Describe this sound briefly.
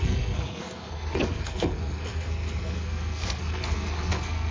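A steady low hum throughout, with several sharp clicks and knocks as the car's doors are opened and handled.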